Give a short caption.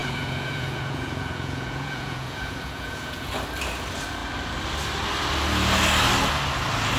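Steady motor vehicle noise.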